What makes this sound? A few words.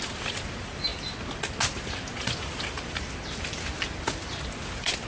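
clicks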